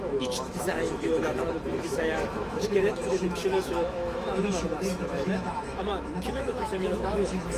koeln, luebecker str, italian bar - outside, public viewing
waiting for dinner (spaghetti carbonara). world championship on every tv in town.